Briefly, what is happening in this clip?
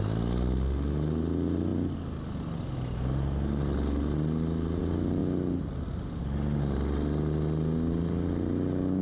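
Semi truck's diesel engine pulling up through the gears.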